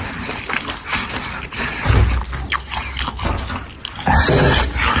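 A person chewing a mouthful of noodles close to the microphone, with small wet clicks and crunches. A louder, brief noise comes a little after four seconds in.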